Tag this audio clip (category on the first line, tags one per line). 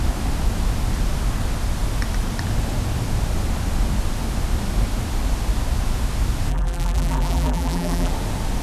Soundscapes > Nature
raspberry-pi
alice-holt-forest
weather-data
sound-installation
data-to-sound
modified-soundscape